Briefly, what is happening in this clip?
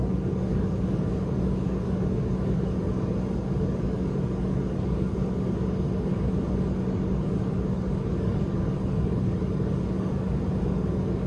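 Steady cabin drone of a Boeing 717-200 in flight, its rear-mounted Rolls-Royce BR715 turbofan just outside the window, with a constant low hum over the rush of air.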